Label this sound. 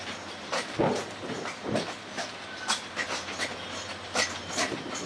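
train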